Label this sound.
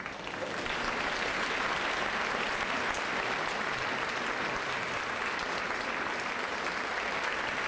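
applause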